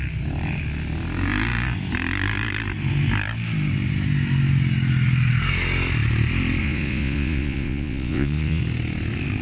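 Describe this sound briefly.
Motocross dirt bike engine revving hard and easing off over and over as it is ridden around the track, its pitch climbing and dropping again and again.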